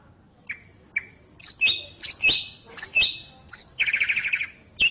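Male greater green leafbird (cucak ijo) singing: two short notes, then a run of loud whistled phrases, each a high note dropping to lower ones, then a fast rattling trill about four seconds in and one more falling whistle near the end.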